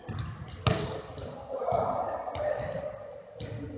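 Basketballs bouncing on a hardwood gym floor: a series of separate thuds with some echo, the loudest about a second in.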